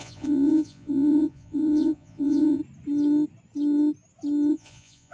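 Recorded quail call played through a loudspeaker as a trapping lure: a steady run of low hoots, about one and a half a second, that stops about four and a half seconds in. A few short, higher chirps follow near the end.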